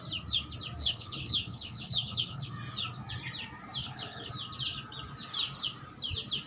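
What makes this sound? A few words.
chick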